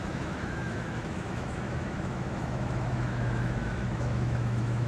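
Engines and road noise of slow-moving highway traffic, a steady hum with a low engine drone that grows louder about halfway through.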